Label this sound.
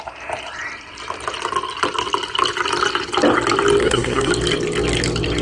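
pouring coffee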